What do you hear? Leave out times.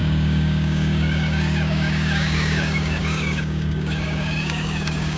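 Steady, unchanging low engine drone, like an engine idling at one constant pitch.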